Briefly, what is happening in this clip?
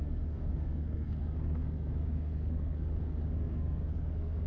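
Suzuki Hustler kei car heard from inside the cabin while driving at steady speed: a continuous drone of engine and tyre noise.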